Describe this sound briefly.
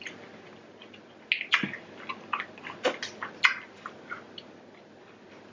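Close-up wet chewing and lip smacks of a person eating thick, chewy prawn meat.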